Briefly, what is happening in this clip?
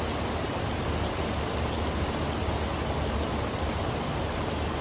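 Rain falling steadily on a wet brick patio and garden plants, an even hiss throughout.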